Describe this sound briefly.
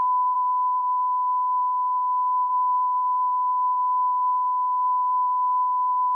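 Steady 1 kHz line-up tone of a bars-and-tone test signal, a single pure unbroken beep that starts abruptly. It marks a satellite feed carrying test signal instead of programme audio.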